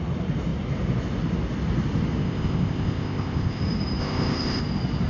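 A steady low rumbling noise, with a faint thin high tone coming in about halfway through.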